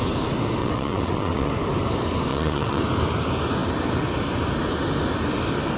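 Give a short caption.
Steady rushing roar of water pouring over a concrete spillway weir, even and unbroken throughout.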